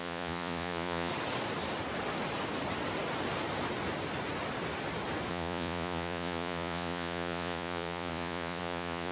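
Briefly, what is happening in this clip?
Water rushing through a breach in a beaver dam, loud and close.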